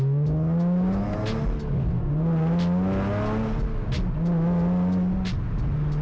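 Nissan 370Z's V6, with an aftermarket intake and exhaust, accelerating hard through the gears, heard from inside the cabin. The engine note climbs three times with a drop between each as it shifts up, then holds steady near the end.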